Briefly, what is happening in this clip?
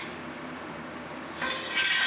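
Clinks and scrapes of hard parts being handled and knocked together in a VW Beetle's engine bay during an engine install.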